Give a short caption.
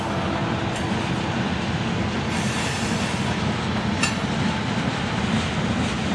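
Freight train of tank cars rolling past: a steady rumble and clatter of wheels on rail.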